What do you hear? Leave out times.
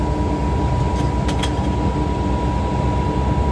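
Steady drone of diesel-powered concrete pumping equipment: a concrete line pump running with the mixer truck that feeds its hopper. A steady high whine runs through it.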